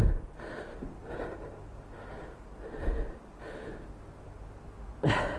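A man breathing hard from the exertion of weighted reverse lunges: a string of short, forceful breaths in and out, the strongest a sharp exhale about five seconds in. Dull thuds of a foot landing come at the start and about three seconds in.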